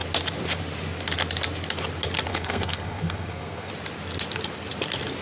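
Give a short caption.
Plastic Lego Technic pieces being handled and pressed together, giving scattered sharp clicks and light rattles.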